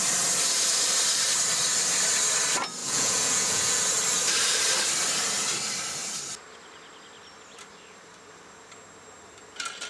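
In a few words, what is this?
steam locomotive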